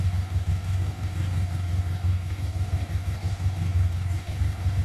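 Air-cooled 2054cc VW flat-four engine with dual Weber IDF 44 carburettors running steadily at idle.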